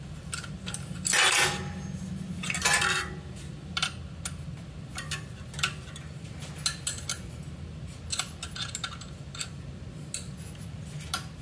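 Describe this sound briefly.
Open-end wrench and steel bolts clinking against the mounting hardware of a motorized bicycle's rear sprocket as the bolts are tightened: scattered light metallic clicks.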